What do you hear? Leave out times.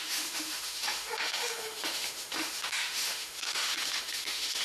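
Paper rustling and crackling in quick, irregular strokes as a sheet is folded by hand into a box and its creases are pressed flat.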